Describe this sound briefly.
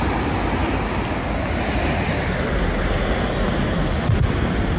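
Steady rushing wind buffeting the microphone.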